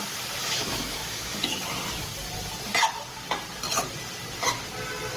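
A metal spoon stirring poha (flattened rice) in a metal kadai, scraping and knocking against the pan several times at irregular intervals, the sharpest knock about two and a half seconds in. Under it runs a steady sizzle from the pan on the flame.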